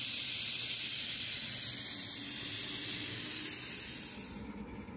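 Steam hissing steadily from a 5-inch gauge live-steam 0-6-0 locomotive, cutting off abruptly about four and a half seconds in.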